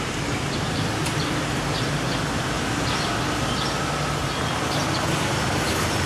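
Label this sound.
traffic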